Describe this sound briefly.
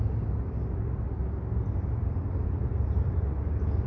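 Steady low outdoor rumble, with a few faint, short high ticks scattered through it.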